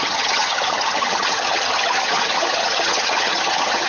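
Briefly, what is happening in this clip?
Steady hiss of a small stream trickling.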